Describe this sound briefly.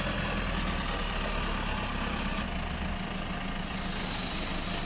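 Backhoe loader's diesel engine running as it manoeuvres off the low-loader's ramp.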